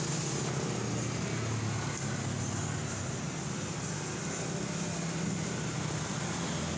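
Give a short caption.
An engine running steadily in the background: a low humming drone that wavers slightly in pitch under a broad, even hiss.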